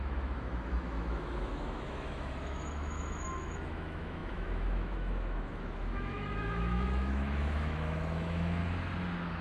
heiligenhaus, hauptstrasse, traffic
verkehrsgeräusche an der hauptstrasse, mittags
project: :resonanzen - neanderland - soundmap nrw: social ambiences/ listen to the people - in & outdoor nearfield recordings, listen to the people